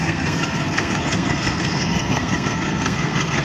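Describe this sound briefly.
Diesel locomotive's engine running steadily as it hauls a passenger train past.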